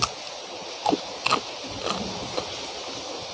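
Chewing and mouth sounds of a person eating rice and fish by hand, with several short sharp clicks, over a steady hiss of heavy rain.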